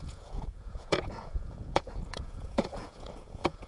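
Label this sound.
ice chisel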